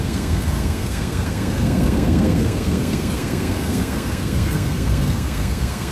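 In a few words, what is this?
thunderstorm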